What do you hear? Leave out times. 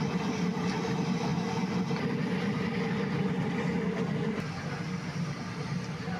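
A steady low engine-like hum over general street noise, with no clear break or single event.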